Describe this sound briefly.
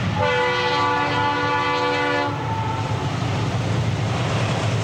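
Diesel freight train approaching a grade crossing, its locomotive air horn sounding the crossing signal: two long blasts, a short one and a final long one over the growing engine rumble. After the horn the train rolls past with steady wheel and car noise.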